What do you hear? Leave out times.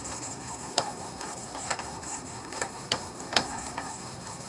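A steel blade held in a wheeled honing jig being rubbed back and forth on a diamond sharpening plate: a steady rasping of steel on abrasive, with scattered clicks.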